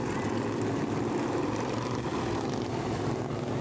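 Engines of several racing lawn mowers running hard together in a loud, steady drone.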